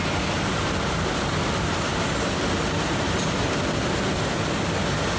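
Mesh-type veneer dryer running: a steady machine noise, heaviest in the low end. Near the end there is a brief high-pitched squeal.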